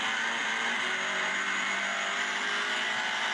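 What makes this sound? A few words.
simulated engine sound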